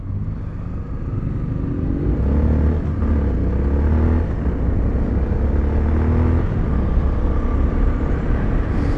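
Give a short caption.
Honda XRE 300 single-cylinder four-stroke engine idling steadily while stopped.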